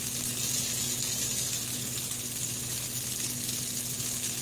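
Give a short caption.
Sabudana-aloo tikkis sizzling gently in a little oil on a tawa over low heat.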